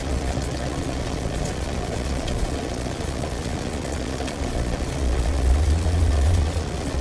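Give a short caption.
Egg pancake with onion and bell pepper frying gently in a pan: a faint, steady sizzle with scattered tiny crackles.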